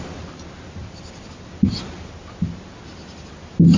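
Marker pen writing drum notation on a whiteboard: faint short squeaks and a few brief taps as the notes are drawn, the loudest tap just before the end.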